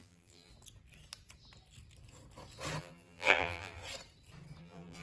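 Crisp crunching of a baby macaque biting into peeled gourd flesh: two short crunches about three seconds in, the second the louder, then a few fainter ones.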